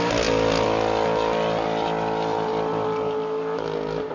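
Corvette V8 held at high revs during a burnout, with the tyres spinning. The engine note stays steady for about three seconds, then eases off near the end.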